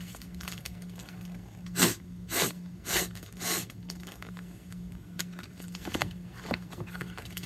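A person sniffing four times through the nose, about half a second apart, acting out a dog sniffing. Afterwards, faint rustling and ticks of stiff book pages as a fold-out spread is opened.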